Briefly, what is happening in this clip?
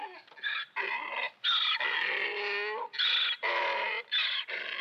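A dog whining and yelping in a run of short, high, pitched calls, some of them falling in pitch.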